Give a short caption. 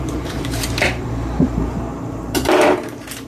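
Kitchen dishes and utensils being handled: a few light clinks.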